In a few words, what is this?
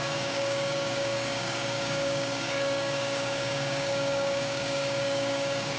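CNC router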